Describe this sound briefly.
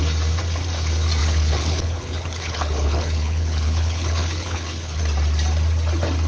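A diesel excavator engine runs steadily while the machine works a collapsed concrete building. There are occasional knocks and the crumble of falling concrete debris.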